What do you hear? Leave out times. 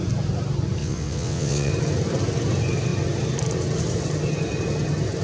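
A steady low engine drone.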